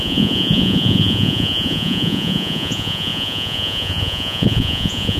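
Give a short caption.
A steady high-pitched chorus of small calling animals over a low, uneven rumble of wind buffeting the microphone.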